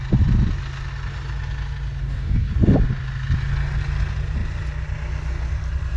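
A snowmobile engine idling steadily with a low hum, with a couple of short knocks about half a second and two and a half seconds in as the fishing line and hooks are handled.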